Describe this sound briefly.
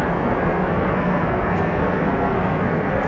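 Steady rushing of water echoing through a water-filled cave passage, a constant even noise with no break.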